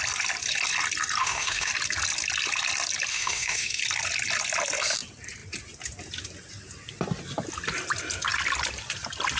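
Water running from a hose into a metal bowl while raw snakehead fish pieces are rubbed clean by hand. The flow cuts off suddenly about five seconds in, leaving quieter splashing and wet handling of the fish in the water.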